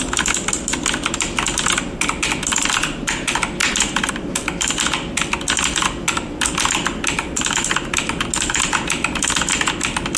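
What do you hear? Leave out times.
Computer keyboard typing.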